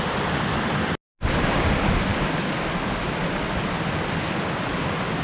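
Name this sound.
stream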